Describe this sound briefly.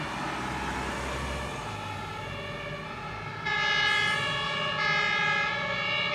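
Fire trucks' diesel engines pulling away.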